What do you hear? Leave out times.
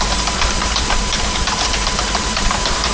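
Typing on a computer keyboard.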